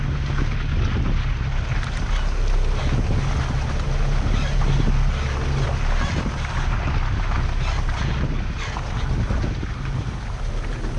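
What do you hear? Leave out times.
Off-road 4x4 driving slowly along a muddy lane, the engine's low running under rough noise from the tyres and wind on an outside-mounted microphone.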